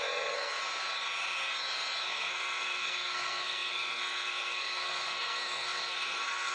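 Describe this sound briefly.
Electric rotary polisher with a blue foam finishing pad spinning on a car's painted hood during the final polishing step: a steady motor whine.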